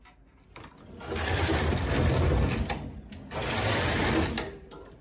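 Double-bed domestic knitting machine: the carriage is pushed across the needle beds and back, two passes of a second or two each with a brief pause between, a rushing mechanical clatter as each row is knitted in double-bed jacquard.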